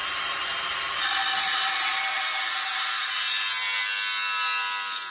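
Cordless angle grinder with a thin 1 mm metal cut-off disc cutting along the steel edge of an old handsaw to strip off its teeth. The whine gets louder and rougher about half a second in as the disc bites into the steel, its pitch sinking slowly under the load, and it stops near the end.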